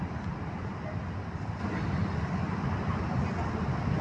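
Steady low outdoor rumble that grows a little louder about two seconds in.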